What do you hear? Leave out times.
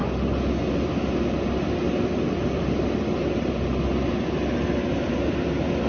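JCB backhoe loader's diesel engine running steadily under working load.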